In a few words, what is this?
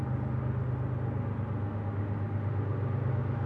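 train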